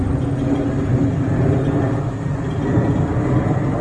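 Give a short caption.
Jet airliner flying high overhead.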